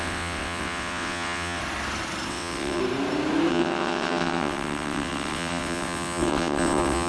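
Cars in city street traffic. One engine rises and falls in pitch as it passes about four seconds in, a sharp burst follows about two seconds later, and a steady engine sound runs toward the end.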